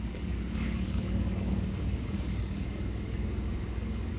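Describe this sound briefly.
Steady low rumble of wind buffeting the microphone, with a faint thin high tone held above it.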